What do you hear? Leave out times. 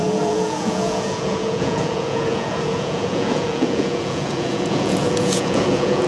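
Nagoya Municipal Subway 7000 series train running, heard inside the passenger car.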